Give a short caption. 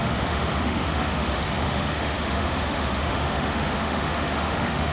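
Road traffic.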